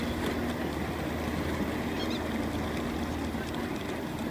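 Motorboat engine running with a steady drone.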